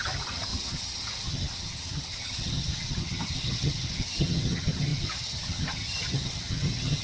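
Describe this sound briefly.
Stand-up paddle strokes dipping and pulling through calm water, with water lapping around the board, under low gusts of wind on the microphone.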